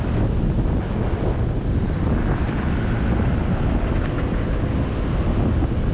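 Steady wind buffeting the microphone of a camera mounted outside a 4x4 driving along the beach, with low vehicle rumble and breaking surf beneath.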